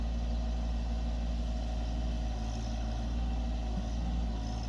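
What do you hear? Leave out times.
Branson compact tractor's diesel engine running at a steady speed, driving the hydraulics as the rear backhoe digs.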